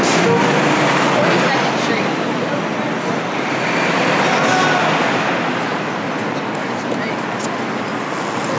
Sound of a wheeled trash can, traffic, sirens, and sidewalk constructions in Lexington Ave, Manhattan.
United States, March 2022